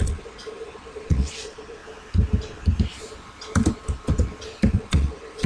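Computer keyboard being typed on: a slow, uneven run of about a dozen separate key presses.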